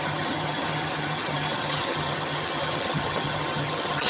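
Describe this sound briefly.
Metal cutlery clinking and tapping against a steel bowl and a drinking glass as whipped coffee is spooned onto milk and stirred.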